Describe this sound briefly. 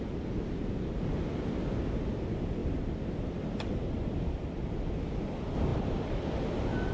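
Steady rush of ocean surf breaking against a rock seawall at high tide, mixed with wind buffeting the microphone of a moving bike camera.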